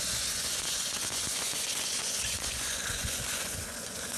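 Marbled Hiba-beef sirloin steak sizzling in a hot iron frying pan, starting loud the moment it is laid in, with dense crackling and popping from the spitting fat.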